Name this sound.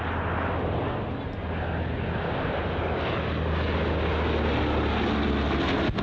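propeller aircraft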